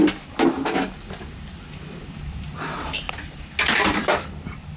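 Hard objects clattering and knocking as tools and scrap are handled, picked up and set down, in short irregular bursts with a louder cluster of knocks about four seconds in.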